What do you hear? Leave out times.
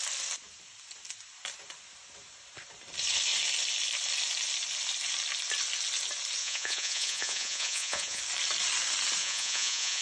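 Chopped sausage pieces sizzling in hot oil in a nonstick wok, later stir-fried with sliced onions under a wooden spatula.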